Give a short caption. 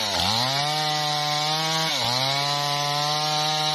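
Two-stroke chainsaw at full throttle cutting into the base of a teak trunk. The engine note sags and recovers again and again as the chain loads up in the wood.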